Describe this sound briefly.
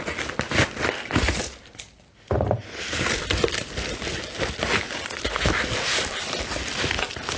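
Paper and plastic mailer envelopes rustling and crinkling as they are handled and albums are slid out of them.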